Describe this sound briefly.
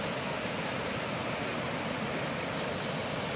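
Brown floodwater rushing over a low road causeway and spilling off its edge across rocks, a steady unbroken rush of water.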